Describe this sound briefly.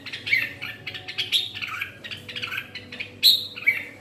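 Caged red-whiskered bulbul singing.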